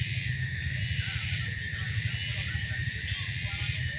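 Steady high-pitched drone of insects in a tropical tree plantation, softly pulsing, over a low rumble.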